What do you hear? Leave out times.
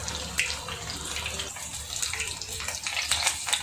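Battered cauliflower florets deep-frying in hot oil in a steel kadai: a steady crackling sizzle of many tiny pops.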